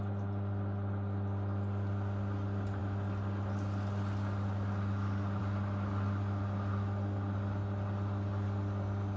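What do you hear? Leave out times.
Miele W2573 front-loading washing machine.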